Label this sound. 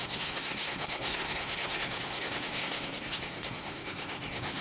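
pencil on paper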